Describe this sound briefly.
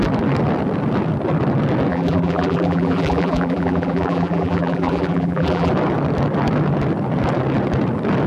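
Wind rushing over the microphone of a phone on a moving motorcycle, with the motorcycle's engine running steadily beneath it.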